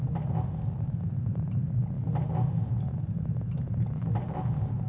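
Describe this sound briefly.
Steady low rumble of a soundtrack drone.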